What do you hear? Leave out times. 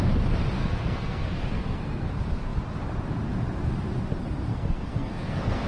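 Waves breaking on the beach in a steady wash of surf, with wind blowing across the microphone and adding a low rumble.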